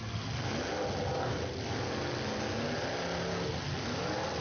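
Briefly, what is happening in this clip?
Several demolition derby cars' engines running and revving at once, their pitches rising and falling as the cars accelerate and back off.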